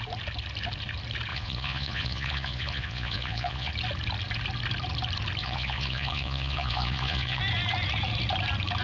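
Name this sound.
water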